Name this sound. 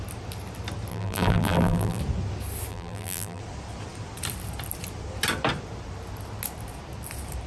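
cutting board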